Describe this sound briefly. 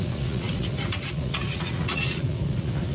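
Spicy pork gopchang with vegetables and glass noodles sizzling on a flat steel griddle while two metal spatulas scrape, flip and toss it.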